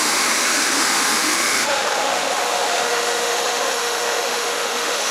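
Swiss Air Force aircraft flying low overhead: a steady rushing engine noise, joined about two seconds in by a steady droning hum.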